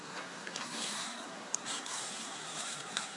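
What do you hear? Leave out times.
Snap-off utility knife scoring and scraping along a thin vacuum-formed plastic face shell: faint, uneven scratching strokes with a few sharp ticks and some louder scrapes. The blade is already getting dull.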